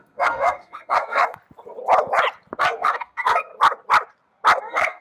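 A dog barking over and over in a fast run of short, sharp barks, about two to three a second, loud.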